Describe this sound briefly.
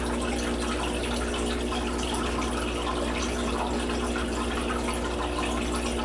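Saltwater aquarium equipment running: a steady rush of circulating water over a constant low electrical hum from a pump.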